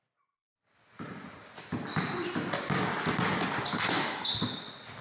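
Silence for about the first second, then a basketball bouncing again and again on a concrete court as a player dribbles, with children's voices and footsteps.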